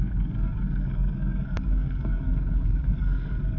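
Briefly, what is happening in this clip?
A sailboat's inboard engine running steadily under way.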